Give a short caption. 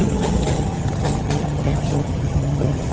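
Steady low rumble of a train running on rails.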